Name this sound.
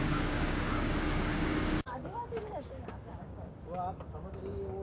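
jeep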